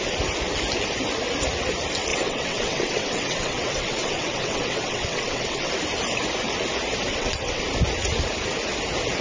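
Forest stream running steadily, with one short knock about seven and a half seconds in.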